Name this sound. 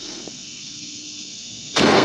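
shotgun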